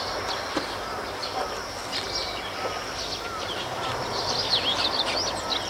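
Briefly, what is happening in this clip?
Small birds chirping over and over, above a faint distant rumble that fades and swells again: the Tango Explorer diesel railcar still out of sight up the line, its sound echoing ahead of its arrival.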